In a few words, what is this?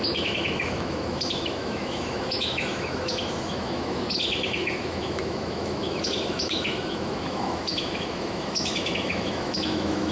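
songbirds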